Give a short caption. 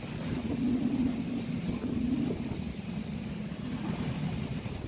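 Gale-force typhoon wind buffeting the microphone in a loud, gusting low rumble.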